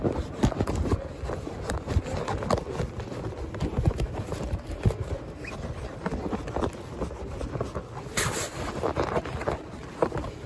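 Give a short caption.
Rustling, scraping and small knocks of a camera being handled with its lens covered, close to the microphone.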